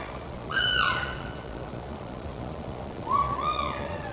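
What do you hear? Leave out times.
Unidentified wild animal screaming in the woods, recorded on a cell phone: five wavering, high-pitched cries that bend up and down.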